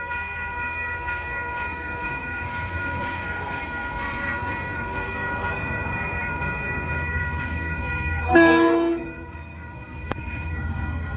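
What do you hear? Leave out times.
Level crossing alarm bells ringing in quick, even strokes while a diesel freight train approaches.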